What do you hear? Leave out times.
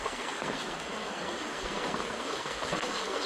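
Small shallow stream running over a gravel and stone bed, a steady rushing and trickling water noise.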